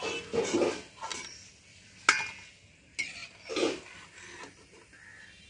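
Slotted metal skimmer scraping and clinking against a wok and a steel colander as fried palm fritters are lifted out of the oil and tipped into the colander, with a sharp metal knock about two seconds in and another a second later.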